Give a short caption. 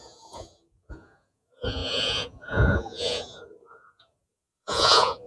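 Close-up eating sounds from people eating 2x spicy noodles and chicken: short noisy slurps and sharp breaths drawn in through the mouth, coming in separate bursts.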